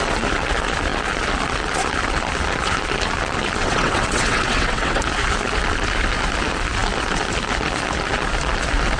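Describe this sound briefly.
Steady rain falling: an even hiss with scattered drops ticking close by.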